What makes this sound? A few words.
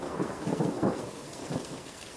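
thunderstorm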